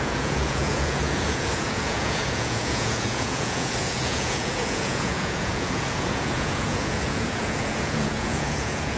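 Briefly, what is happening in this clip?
Traffic on a rain-wet city street: tyres hissing on the wet road with a low engine hum.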